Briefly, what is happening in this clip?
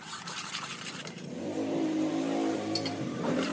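A thick brown sauce boiling hard and sizzling in a pot, with a metal spoon stirring and scraping against the pot.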